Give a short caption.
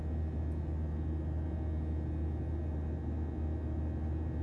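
Boeing 737-800's CFM56-7B turbofan engines running steadily during the climb, heard inside the cabin: a loud, even drone with a deep hum and several steady whining tones over it.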